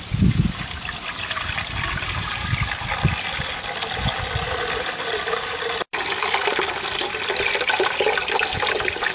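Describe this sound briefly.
Milky liquid poured from a metal bowl through a wire mesh strainer into a metal pot, splashing and trickling steadily.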